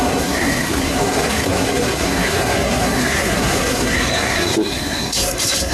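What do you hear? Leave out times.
A motor vehicle's engine running close by, steady.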